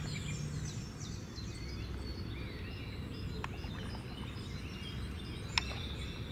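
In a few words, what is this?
bird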